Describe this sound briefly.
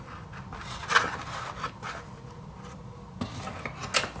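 Handling noise from a wooden-based violet ray unit being set down on a paper-covered table and its cloth-covered cord laid out. Scattered rubbing and rustling with a few sharp wooden knocks.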